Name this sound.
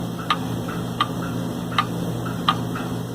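clock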